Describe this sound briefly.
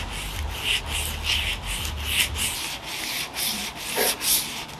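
Sandpaper rubbed by hand back and forth over a metal knife handle.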